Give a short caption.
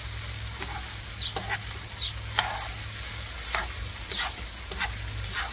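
Chicken tocino pieces sizzling in a frying pan while being stirred and turned with metal tongs, which click and scrape against the pan many times throughout.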